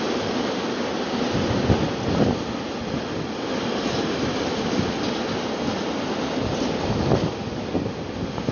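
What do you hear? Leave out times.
Freight train of tank wagons rolling past, a steady rumble of wheels on rails with occasional sharp knocks.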